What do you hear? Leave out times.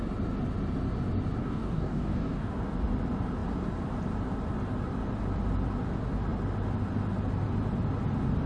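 Car stuck in deep snow revving.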